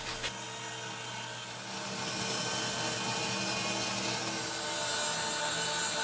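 Band saw running, its wide blade cutting a curve through a thick maple-and-walnut block: a steady motor hum under the rasp of the cut, a little louder from about one and a half seconds in.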